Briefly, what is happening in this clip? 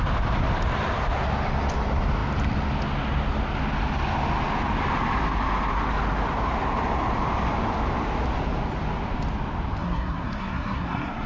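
Road traffic.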